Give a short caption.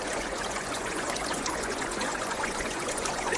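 Steady sound of flowing water like a running stream, used as a relaxation sound bed.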